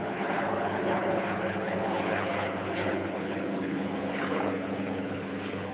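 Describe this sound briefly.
Small helicopter flying low overhead.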